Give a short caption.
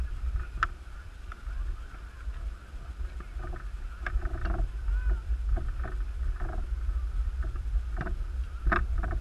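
Wind rumbling on a moving action camera's microphone during a ski descent, with skis sliding and scraping over packed snow and scattered small clicks.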